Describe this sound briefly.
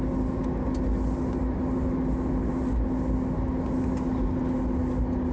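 Cabin noise of a Boeing 737 MAX 8 taxiing: a steady, loud rumble from the CFM LEAP-1B engines at idle and the airliner rolling over the taxiway.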